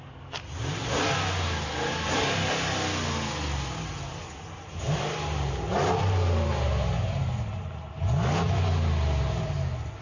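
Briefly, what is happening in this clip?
2017 Ram Rebel pickup's exhaust.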